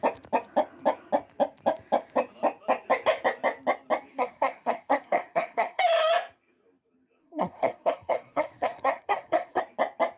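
Young cockerels clucking fast and evenly, about five clucks a second, with one short, held crow about five and a half seconds in. The clucking stops for about a second, then starts again.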